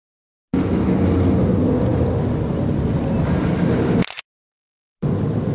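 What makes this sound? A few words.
outdoor ambience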